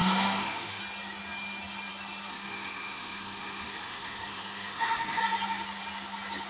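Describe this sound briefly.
Electric meat grinder switched on, its motor spinning up quickly to a steady hum, pushing grated-potato filling through a sausage-stuffing tube to fill casings.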